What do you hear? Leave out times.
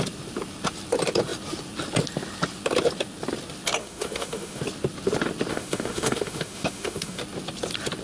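Copper plumbing pipes and elbow fittings being handled and pushed together, giving light, irregular metallic clinks and taps.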